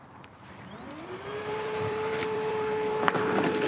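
Milwaukee M18 FUEL 3-in-1 cordless backpack vacuum (0885-20) starting up: its motor whine rises in pitch about a second in and settles into a steady tone as the suction builds. A couple of sharp ticks and a growing rush of air follow as the floor nozzle sucks up sand, stone dust and cigarette butts.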